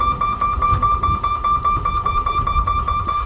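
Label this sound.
crossing alarm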